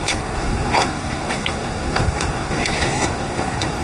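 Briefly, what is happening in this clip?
Close-up crunching and clicking of fried frog being bitten and chewed, small bones cracking between the teeth.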